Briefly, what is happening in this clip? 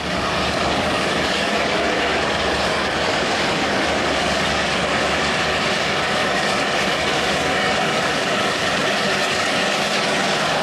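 Diesel-electric locomotives of a switching move running close by, their engines a loud, steady drone.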